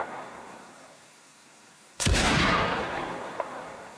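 A rifle shot about halfway through, its loud report rolling away slowly with a sharp echo coming back about a second and a half later. It opens on the fading tail and echo of an earlier shot.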